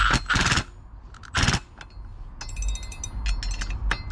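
Cordless drill driving the rear belt-pulley bolts tight in three short bursts, followed by a run of fast clicking about a second long.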